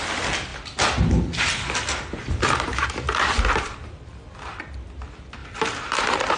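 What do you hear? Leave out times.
Paper and cardboard jewelry packaging being handled and crinkled as it is opened, rustling on and off in several stretches.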